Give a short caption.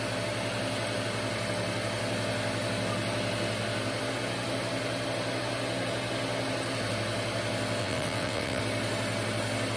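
Surface grinder running steadily, its spinning wheel being trued by a diamond dresser as the table traverses, with a faint ringing where the diamond makes contact with the wheel. The steady, even ring is the sign of the diamond cutting across the full face of the wheel.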